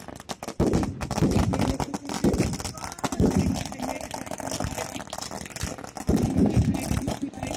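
Firecrackers going off in a fast, uneven string of sharp cracks and bangs, set off to imitate gunfire and explosions in a mock battle, with a few heavier bangs among them.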